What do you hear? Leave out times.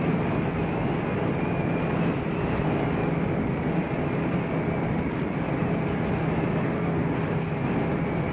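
Snowmobile running at a steady cruising speed, its engine note holding level along with the rush of the track and air.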